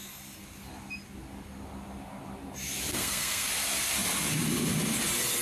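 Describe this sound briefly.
Air-cooled chiller running up.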